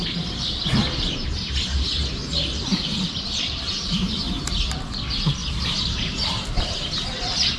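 A chorus of many small birds chirping and twittering without a break, over a low steady background rumble.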